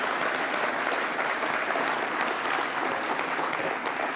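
Audience applauding: many hands clapping at once in a dense, even clatter that eases slightly near the end.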